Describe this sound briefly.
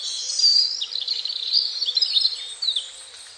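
Several birds chirping and calling at once.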